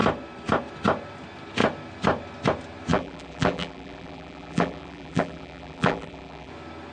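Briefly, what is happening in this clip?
Kitchen knife chopping green pepper on a wooden cutting board: sharp single knocks, a few scattered ones first.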